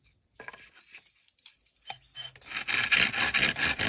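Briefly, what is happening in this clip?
Wood being sawn in three bouts of rapid, even strokes, with scattered knocks and taps in between.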